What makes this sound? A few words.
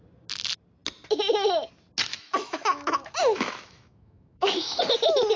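baby laughter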